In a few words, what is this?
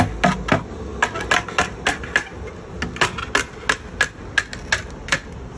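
hammer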